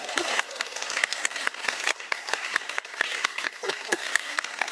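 Studio audience and guests applauding, a dense, steady clapping, with a few voices calling out over it near the start and again about three and a half seconds in.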